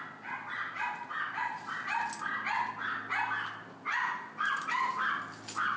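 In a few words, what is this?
dog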